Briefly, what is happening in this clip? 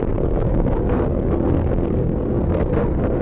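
Motorcycle engine running steadily at riding speed, with loud wind noise buffeting the microphone.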